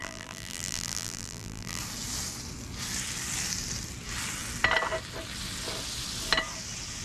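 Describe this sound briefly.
Butter sizzling and foaming as it melts in a hot cast iron skillet on a portable butane stove: a steady hiss, with a few sharp clinks and knocks now and then.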